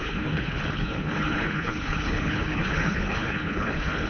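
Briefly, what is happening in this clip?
Sea-Doo jet ski engine running under way, with rushing water and wind over the craft.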